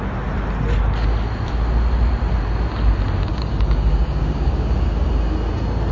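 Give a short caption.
Steady city traffic noise.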